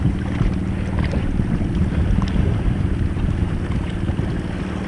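Wind buffeting the microphone in a steady low rumble, over small waves washing against shoreline rocks, with a couple of faint clicks.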